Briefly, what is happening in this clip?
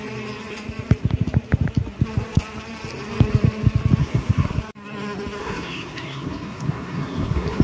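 Paper wasp wings buzzing in flight close by.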